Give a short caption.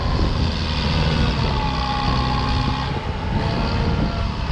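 Farm tractor's four-cylinder diesel engine running hard under load while pushing soil, its low note shifting as the load changes.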